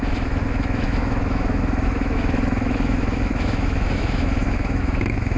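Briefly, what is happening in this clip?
Yamaha XT660X single-cylinder four-stroke engine and exhaust running steadily at road speed, heard from the rider's seat with wind rush.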